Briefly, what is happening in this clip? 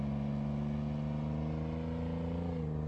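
Pickup truck engine held at high revs during a burnout, its rear tyres spinning and squealing on the pavement.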